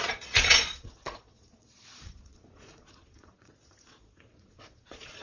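A brief clatter of kitchen utensils about half a second in, then a wooden spatula stirring a thick tomato sauce in a frying pan, a soft uneven scraping and slopping.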